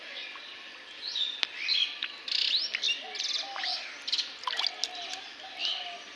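Small birds chirping, a busy run of short chirps and quick rising calls mostly in the middle of the stretch, over a faint outdoor background.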